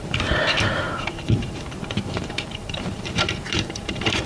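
Light, irregular clicks and taps of component leads being pushed into and handled on a perforated prototyping board, with a brief soft rustle about half a second in.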